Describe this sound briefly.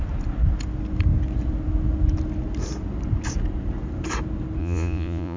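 Wet mouth clicks and slurps of razor clams being bitten and sucked from their shells, over a low rumble and a steady low hum.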